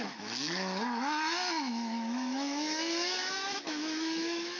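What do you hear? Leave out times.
Porsche 997 GT3 rally car's flat-six engine revving hard as the car accelerates past and away, pitch climbing through each gear and dropping at the shifts.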